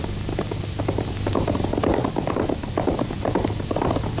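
Quick, irregular footfalls coming closer, getting louder and denser from about one and a half seconds in, over a faint steady hum.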